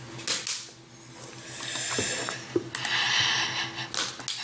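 A few sharp taps on computer keyboard keys, two about half a second in and a quick cluster near the end, with two breathy exhalations in between.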